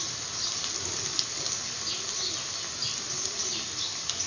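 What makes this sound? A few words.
frying oil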